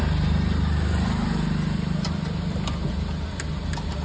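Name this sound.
vehicle engine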